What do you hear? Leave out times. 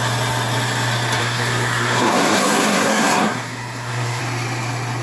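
Horizontal metal-cutting bandsaw running with its blade cutting a 45° miter through steel bar stock.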